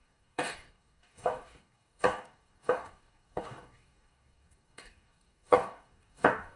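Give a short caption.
Kitchen knife cutting tomatoes on a wooden cutting board: irregular sharp knocks of the blade striking the board, in groups.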